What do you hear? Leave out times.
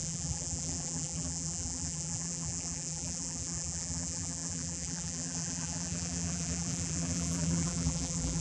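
Steady outdoor background noise: an even high-pitched hiss over a low rumble.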